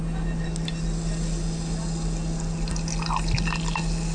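A strongly carbonated soft drink is poured from a plastic bottle into a glass, with faint trickling and dripping. There are a few light clicks and taps about three to four seconds in, and a steady low hum underneath.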